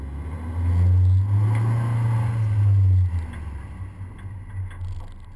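Nissan 240SX rally car's engine heard from inside the cabin at low revs, swelling louder for about two seconds as the car moves off at low speed, then easing back to a quieter run.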